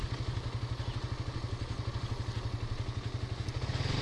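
Suzuki GSX-S 150's single-cylinder engine running steadily, a rapid low pulsing, as the motorcycle is ridden over a rough, stony dirt track.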